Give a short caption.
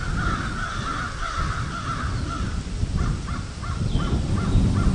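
Crows cawing: a stretch of overlapping harsh calls.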